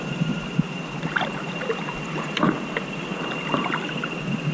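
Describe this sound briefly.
River water lapping and trickling close around a floating inner tube and a water-level camera, with scattered small splashes and drips. A steady high-pitched tone runs underneath throughout.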